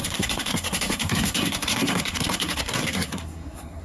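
Dirt and debris rattling out of a bagless vacuum's clear dust canister into a trash can: a rapid run of small clicks and taps that thins out a little past three seconds in.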